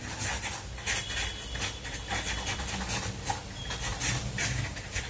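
Pen writing on paper: faint, irregular scratching strokes as words are written out.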